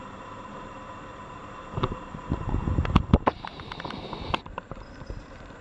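A cat runs across a hard marble floor: for about two and a half seconds, starting about one and a half seconds in, there is a quick run of knocks, ticks and soft thumps, then a few fainter ticks. A steady hum runs underneath.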